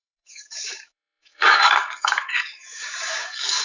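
Parts of a SIG MCX Spear LT carbine being handled: a sharp click about one and a half seconds in, a lighter knock just after, then soft scraping and rustling.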